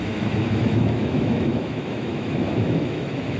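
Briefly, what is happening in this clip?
Steady rain falling and splashing on the ground and garden.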